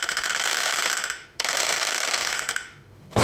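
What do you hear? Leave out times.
Wind-up toy drummer running: its spring motor drives the sticks in a rapid, even rattle on a small plastic drum.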